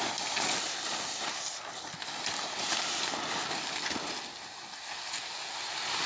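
Tent fabric rustling and flapping as a large tent is collapsed by hand, with scattered small clicks and knocks from its pole and fittings.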